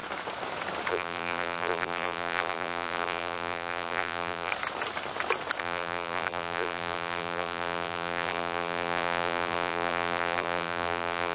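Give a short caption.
Hail falling onto a gravelly tarmac driveway: a steady hiss with many sharp ticks of stones striking the ground.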